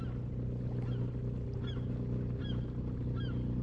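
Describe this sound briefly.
Sea lions barking repeatedly.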